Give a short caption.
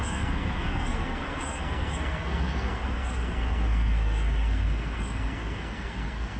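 Stream water rushing steadily over a small weir.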